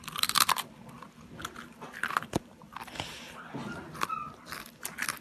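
A person chewing and crunching crisp food right at the microphone, in irregular crunches a few times a second.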